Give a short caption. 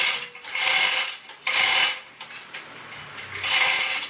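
Manual chain hoist worked by pulling its hand chain hand over hand.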